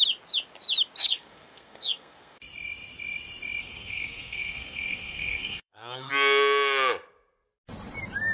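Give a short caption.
A run of separate animal sounds: first about six rhythmic honking calls from flamingos.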